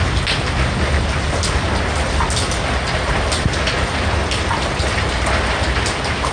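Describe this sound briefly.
Heavy rain falling steadily, with many sharp ticks of drops striking a close hard surface.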